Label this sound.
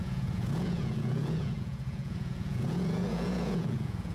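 motorcycle engine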